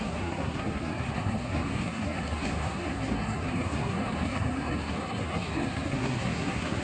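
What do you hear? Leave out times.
100 TPH jaw crusher plant running: the jaw crusher breaking stone fed in from loaded conveyor belts, a loud, steady mechanical noise with no let-up.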